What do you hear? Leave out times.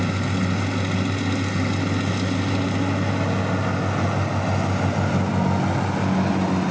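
Massey Ferguson 399 tractor's six-cylinder diesel engine running steadily under load while it drives a John Deere mower through standing grass.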